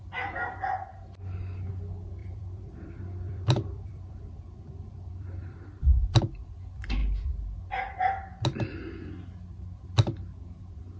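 Sharp computer mouse clicks, about six of them one to three seconds apart, clicking through a driver installer's screens over a steady low hum. There is a low thump around six seconds in, and two short muffled bursts of sound, about half a second in and near eight seconds.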